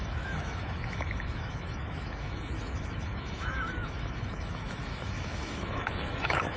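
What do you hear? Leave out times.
A low steady rumble with a couple of faint short bird chirps.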